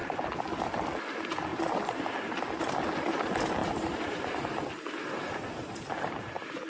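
Specialized Stumpjumper mountain bike rolling fast over dirt singletrack: a steady rush of tyres on dirt, dotted with many small clicks and rattles from the bike.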